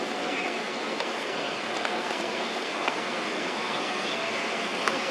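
Steady outdoor forest ambience, an even hiss, with a faint high call that slides down in pitch twice and a few light clicks.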